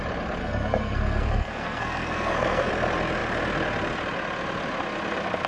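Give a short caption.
Mercedes Vario 818 truck's diesel engine running as the truck creeps over loose gravel.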